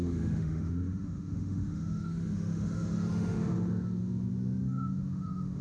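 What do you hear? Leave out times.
A motor vehicle's engine running as it passes close by.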